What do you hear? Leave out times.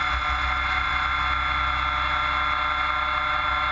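Mikado Logo 600SX electric RC helicopter in flight, heard from on board: a steady whine from the motor and drivetrain over a low rotor drone that swells and fades at times.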